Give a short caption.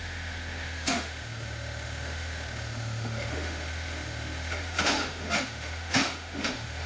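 Komatsu PC30UU mini excavator's diesel engine running steadily while it digs.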